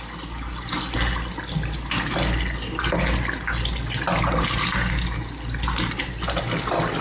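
Lamb liver and masala frying in oil in a stainless steel pan: a faint sizzle as a silicone spatula stirs and scrapes through the thick gravy in irregular strokes, starting about half a second in.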